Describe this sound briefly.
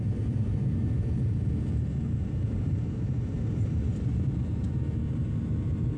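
Boeing 737's jet engines at takeoff and climb thrust, heard from inside the cabin over the wing during the initial climb-out: a loud, steady low rumble.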